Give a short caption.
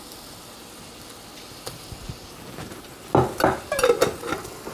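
Onions and garlic sizzling faintly in a cast iron skillet.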